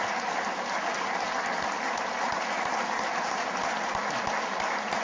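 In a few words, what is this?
audience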